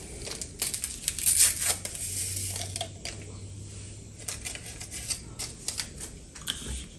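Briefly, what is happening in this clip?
Paper sweetener packets being handled and torn open, with crinkling and scattered light clicks and knocks of items picked up and set down on a stone countertop.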